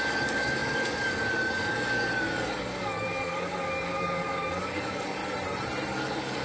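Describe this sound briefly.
SHANBEN electric meat grinder's motor running steadily while mincing red chili peppers, its whine drifting up and down in pitch as the chilies are fed in.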